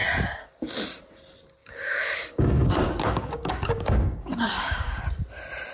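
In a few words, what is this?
breathing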